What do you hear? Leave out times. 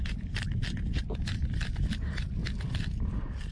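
Small bottle spice grinder being twisted by hand over scallops in the shell.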